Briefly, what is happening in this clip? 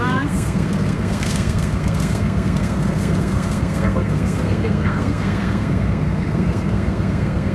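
Steady low rumble of a shuttle bus running, heard from inside the passenger cabin, with a few sharp clicks and faint voices in the background now and then.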